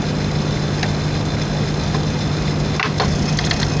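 Teac PD-56 CD player mechanism clicking as the laser pickup hunts for a track it cannot find: a faint click about a second in, then two sharp clicks about three seconds in followed by a quick run of light ticks, over a steady low hum.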